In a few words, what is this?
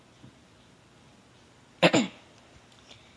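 human voice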